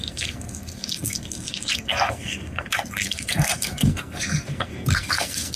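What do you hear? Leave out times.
Close-miked wet chewing and lip-smacking of someone eating braised pork leg, a dense run of sticky clicks and smacks, with squelching as the gelatinous meat is picked up in a plastic-gloved hand.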